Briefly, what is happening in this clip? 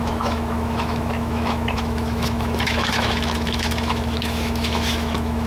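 A person chewing battered, deep-fried crappie.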